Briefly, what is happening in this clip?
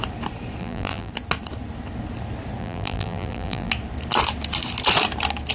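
Hard plastic toy capsule being handled and pried at its seam: a few scattered light clicks.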